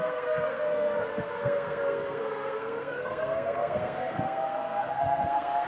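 Outdoor warning siren wailing in several tones at once, the pitch sinking slowly to a low point about halfway through and then climbing back up. It is sounding for a rapidly rotating wall cloud of an approaching supercell.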